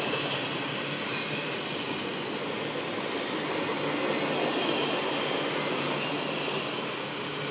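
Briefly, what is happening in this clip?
Double-stack intermodal freight train rolling past, its container cars making a steady rumble and rattle on the rails.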